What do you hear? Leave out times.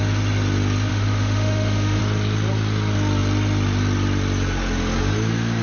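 A Ventrac 4500Z compact tractor's engine running steadily just after starting.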